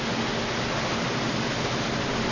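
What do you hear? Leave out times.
Plasser & Theurer RMW 1500 ballast cleaning machine at work: a dense, steady rushing noise of its excavating chain, screens and conveyors handling ballast, over a steady hum from its power units.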